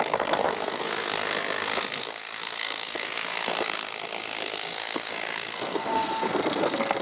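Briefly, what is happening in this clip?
ATV (four-wheeler) engines running as the quads ride through shallow floodwater, with water splashing and spraying off the wheels. The noise is rough and uneven throughout.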